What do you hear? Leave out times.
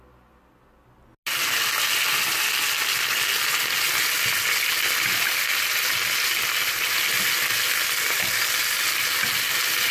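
Beef steak searing with sliced mushrooms in a hot nonstick frying pan.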